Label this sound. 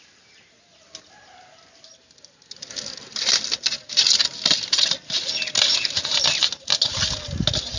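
hands mixing food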